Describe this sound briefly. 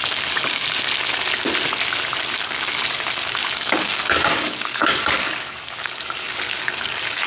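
Chicken and green capsicum strips frying in a stainless steel pan with a steady sizzle, while a wooden spatula stirs them, scraping and knocking against the pan now and then.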